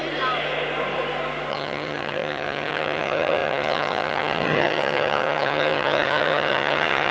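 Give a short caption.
Many voices of players and spectators talking and calling out, echoing in a large sports hall, with a few dull thumps.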